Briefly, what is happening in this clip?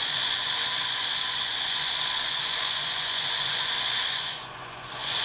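Kawasaki KLX 140G dirt bike's single-cylinder four-stroke engine running steadily at road speed, with rushing noise.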